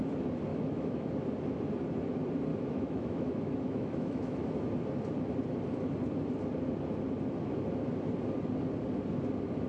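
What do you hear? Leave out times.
Jet airliner cabin noise at cruise speed: a steady rush of engine and airflow noise with a low, even hum underneath.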